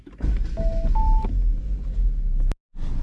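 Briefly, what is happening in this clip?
A Saab's engine is started with the key in the centre-console ignition. A few light clicks come first.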